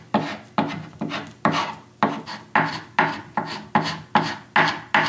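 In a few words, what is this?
paint scraper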